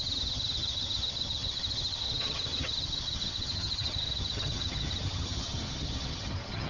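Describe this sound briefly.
An insect singing outdoors.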